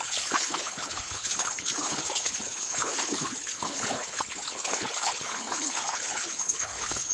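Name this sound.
wading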